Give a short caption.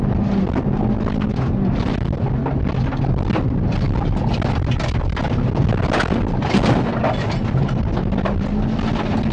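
Cabin noise inside a Mitsubishi Colt wreck-race car.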